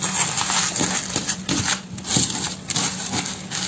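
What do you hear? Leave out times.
Plastic cling film crinkling and rustling in irregular bursts as hands wrap and press it around a skein of dyed yarn.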